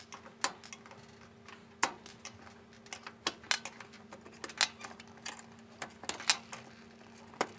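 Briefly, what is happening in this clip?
Plastic oven control knobs being prised off their spindles with a flat-blade screwdriver and set down on a glass hob.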